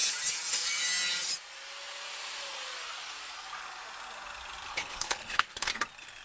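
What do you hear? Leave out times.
Angle grinder cutting through a car's sheet-steel brake dust shield behind the front hub.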